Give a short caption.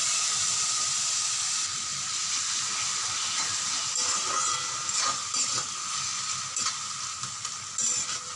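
Chopped onions and tomatoes sizzling in oil in a non-stick kadhai while a spatula stirs and scrapes the pan, with a few brief clicks.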